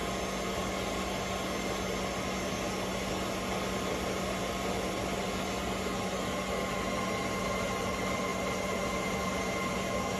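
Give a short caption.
Harrison Alpha 400 CNC lathe running with its spindle turning.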